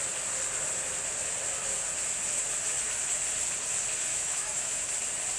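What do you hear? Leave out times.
A steady high-pitched hiss, even throughout.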